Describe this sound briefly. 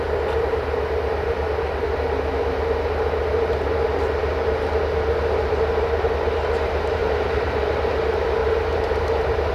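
Steady drone of electric locomotives at a station: a constant whine over a low hum that holds level throughout, with no wheel clatter.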